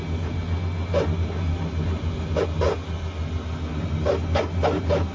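A steady low drone with a string of short, sharp squeaks at irregular spacing: one early, a pair in the middle, and a quick run of five or six near the end.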